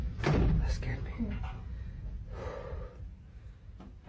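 A single heavy bang about half a second in, a wooden door slamming, with a short ring-out in the small room.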